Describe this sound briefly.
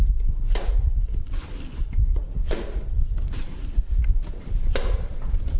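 Wet cement render being scooped from a bucket and thrown onto a rough masonry wall.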